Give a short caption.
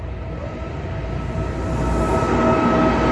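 Double-deck regional electric train passing over a level crossing.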